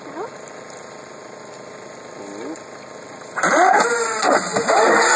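Twin brushless motors of an RC speedboat quiet at first, then suddenly opened up about two-thirds of the way in: a loud whine that rises and falls with the throttle over the hiss of spray. A single sharp crack comes about a second after the start.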